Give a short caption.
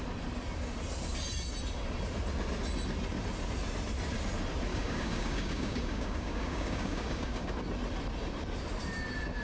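Freight cars rolling past at speed: a steady, loud rumble of steel wheels on the rails, with a few brief high wheel squeals.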